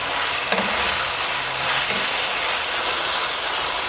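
Chicken pieces in sauce sizzling steadily in a nonstick pan while a wooden spatula stirs them, with light scraping of the spatula on the pan.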